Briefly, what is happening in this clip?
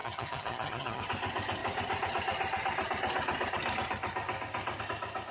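Walk-behind power tiller's single-cylinder diesel engine chugging steadily as it is driven over spread rice stalks to thresh them.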